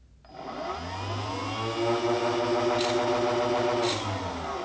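The two DC motors of a homemade ball launcher spin up their launch wheels with a rising whine, run steadily, then wind down near the end: a test run triggered by simulating a ball at the ball sensor. Two sharp clicks come about three and four seconds in.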